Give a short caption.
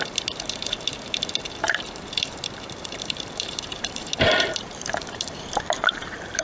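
Underwater sound picked up by a speargun-mounted camera.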